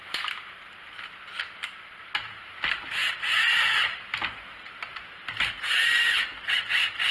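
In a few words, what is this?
drill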